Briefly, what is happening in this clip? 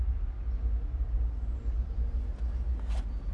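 A steady, deep low rumble with a faint hum above it, starting suddenly and holding through.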